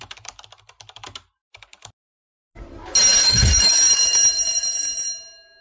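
Keyboard typing clicks that stop about one and a half seconds in. About three seconds in, a loud bell-like ring starts with a low thud, its many tones fading away over about two seconds.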